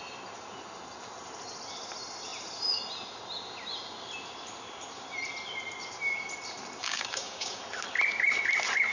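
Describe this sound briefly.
Several small songbirds singing and calling in woodland, short high chirps and trills overlapping, with a steady background hiss.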